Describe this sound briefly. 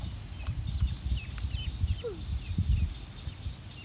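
Ducklings peeping, a steady run of short, high, downward-slurred chirps.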